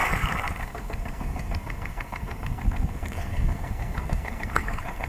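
A hooked fish splashes and thrashes at the surface of shallow river water as it is hauled in on a hand line, a short splash right at the start. Under it runs a steady, low, engine-like rumble.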